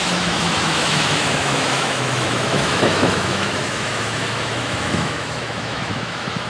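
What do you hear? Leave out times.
Freight train's GE diesel locomotives approaching with a steady low engine drone, mostly buried under loud wind rushing over the microphone in a snowstorm.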